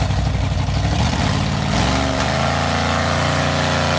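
Engines of lifted mud trucks running at full throttle in a truck tug-of-war, tires spinning in the mud. About one and a half seconds in, the engine note rises and then holds high and steady.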